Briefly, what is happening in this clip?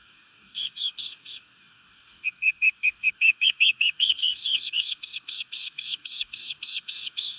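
Juvenile osprey food-begging at the nest.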